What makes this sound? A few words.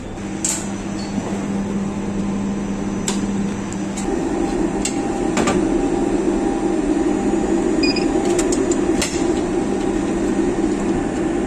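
appliance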